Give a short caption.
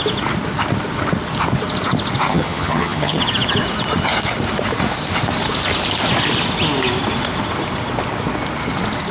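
A dressage horse's hoofbeats on a sand arena, with scattered sharp clicks, while something chirps high and fast at times in the background.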